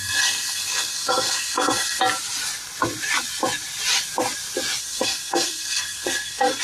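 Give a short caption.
Wooden spatula stirring chopped spinach frying in oil in an aluminium pot, knocking and scraping against the pot again and again over a faint sizzle.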